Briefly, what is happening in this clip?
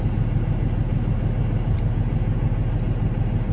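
Steady low rumble of a semi-truck's idling diesel engine, heard from inside the cab.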